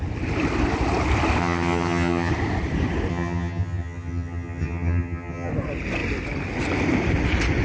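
Wind buffeting the microphone, with a rushing noise that swells and eases twice.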